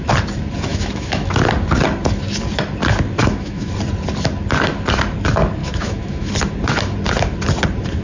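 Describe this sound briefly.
A deck of oracle cards being shuffled by hand: a long run of irregular quick clicks and snaps as the cards slide and slap together.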